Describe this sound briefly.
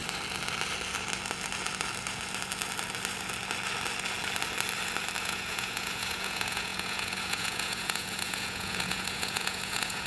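Stick (SMAW) welding arc crackling and sizzling steadily as the electrode burns at about 92 amps, laying a vertical-up cap bead with a side-to-side weave. A faint steady hum sits underneath.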